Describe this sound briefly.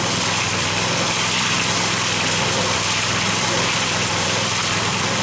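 Small single-cylinder Harbor Freight gasoline engine running steadily, driving a cement mixer's turning drum.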